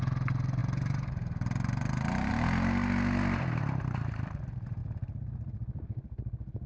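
ATV (quad bike) engine running steadily, then revving up with a rising pitch about two seconds in as a quad drives close past through mud. It drops back after about a second and fades as the quad pulls away.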